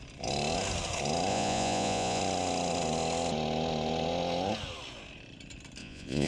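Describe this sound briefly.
A hammer striking a screwdriver several times to free the seized sprocket at the tip of a chainsaw bar. Later a two-stroke chainsaw runs and is revved up and down several times.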